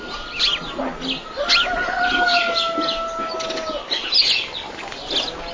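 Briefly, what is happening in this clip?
Small birds chirping busily in quick, high calls.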